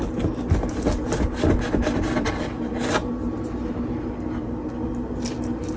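Kitchen knife sawing through a pizza's crust in its cardboard box: scraping, crackling strokes with two sharper knocks in the first couple of seconds, then a few fainter clicks.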